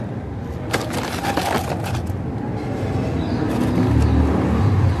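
Scattered light clicks and rustles over a low rumble of street traffic that swells from about three and a half seconds in.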